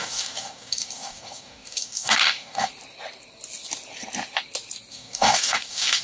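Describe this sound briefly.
Hands crushing and crumbling dry, brittle pieces of starch-coated soap.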